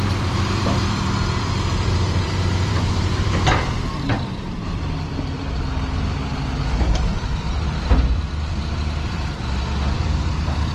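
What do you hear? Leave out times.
JCB 435S wheel loader's diesel engine revving up and down as it climbs and works a pit of chopped maize silage.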